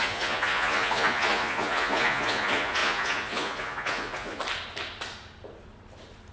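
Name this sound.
audience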